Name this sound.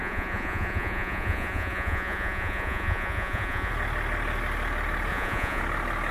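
truck engine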